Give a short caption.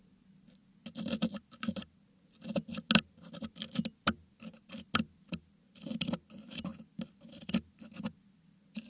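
Metal dental hook scraping and clicking against a Blue Yeti microphone's metal grille, picking out crushed meringue: rapid, irregular scratching and ticking close to the mic, in bursts with a few short pauses.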